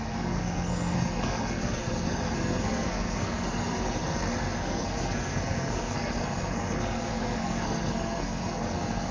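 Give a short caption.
Steady drone of a semi truck's engine and tyres on a wet road, heard from inside the cab.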